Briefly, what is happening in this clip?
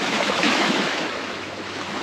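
Rushing river water and wind around a small fishing boat: a steady hiss of noise that swells a couple of times, with a faint low hum underneath.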